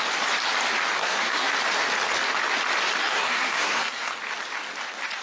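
Audience applause, many people clapping together. It drops off sharply about three and a half seconds in and carries on more faintly.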